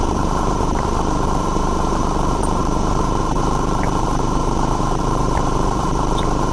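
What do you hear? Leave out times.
An engine running steadily at idle, a constant low drone with a steady whine on top.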